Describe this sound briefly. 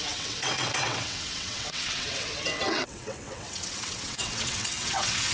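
Sliced potatoes sizzling as they fry in hot mustard oil in an aluminium kadai. A metal spatula scrapes and knocks against the pan as they are stirred.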